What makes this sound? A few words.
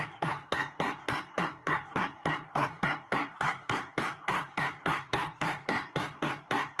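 hammer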